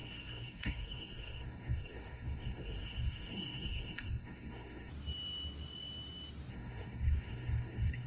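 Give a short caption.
Steady, high-pitched chirring of crickets in the forest, faint throughout.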